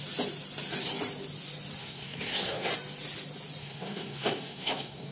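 Spiced potato filling sizzling in a kadhai as a spatula stirs it, scraping against the pan in repeated irregular strokes over a steady frying hiss.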